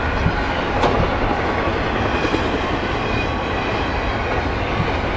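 Double-stack intermodal container train rolling past, a steady noise of wheels on rail with one sharp clank about half a second in.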